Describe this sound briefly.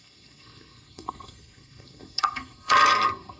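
Long-handled metal ladle scraping and knocking against a large metal wok as thick sugarcane molasses is scooped out and poured into glass jars.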